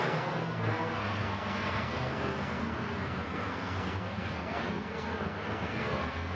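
Engines of several figure-8 derby cars running around a dirt track, a steady engine din with voices from the crowd mixed in.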